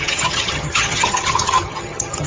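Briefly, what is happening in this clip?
Kitchen tap running into a steel sink, the water spraying through a homemade plastic-bottle spray head and later pouring in a single stream.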